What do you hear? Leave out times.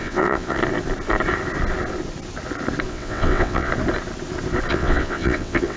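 Muffled handling noise: rustling and irregular light knocks as fishing rods, reels and tackle are moved about in a small boat, over a steady dull hiss.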